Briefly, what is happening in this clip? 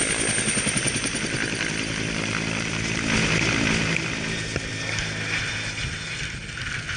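Helicopter lifting off close overhead: fast rotor-blade chop and a high turbine whine over the rush of its downwash.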